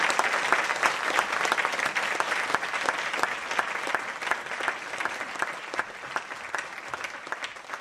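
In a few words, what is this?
applause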